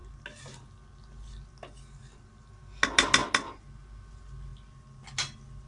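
A spoon stirring and scraping thick chicken korma gravy in an aluminium karahi, with a quick run of sharp knocks against the pan about three seconds in and one more knock near the end.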